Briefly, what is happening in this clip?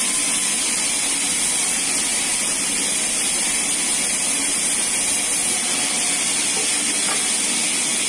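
Sawmill band saw running steadily while a teak beam is fed through its blade, a constant high hiss that does not let up.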